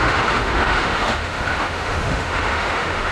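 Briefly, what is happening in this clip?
Wind rumbling over a GoPro's microphone and skis hissing across packed snow at low speed.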